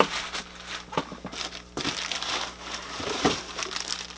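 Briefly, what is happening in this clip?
Plastic packaging crinkling and rustling in irregular bursts as a wrapped part is handled, with a few sharper crackles, over a faint steady low hum.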